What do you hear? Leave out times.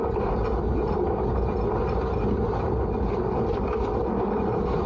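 Peckett industrial steam locomotive running along the line, heard close up from its coal bunker as a steady, loud running noise.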